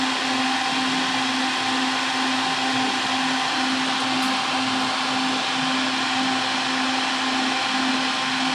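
A benchtop solder fume extractor fan running steadily: an even whir with a constant low hum under it.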